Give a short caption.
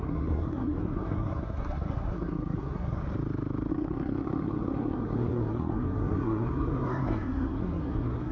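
Dirt bike engine running hard on an off-road race test, its pitch rising and falling again and again with throttle and gear changes.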